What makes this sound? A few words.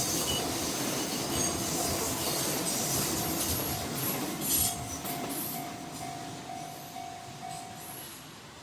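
train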